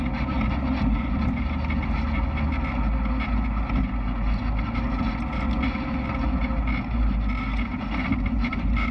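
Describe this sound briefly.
Off-road vehicle's engine running steadily under way along a dirt trail, heard as a deep, continuous rumble.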